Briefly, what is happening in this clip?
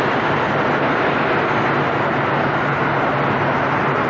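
Airbus A380 airliner's four jet engines rumbling as it flies away low overhead on final approach with gear down. The noise is steady.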